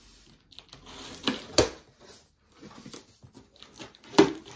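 Scissors cutting through packing tape on a cardboard box, with cardboard and tape rustling and a few sharp snaps, the loudest just under two seconds in and another near the end.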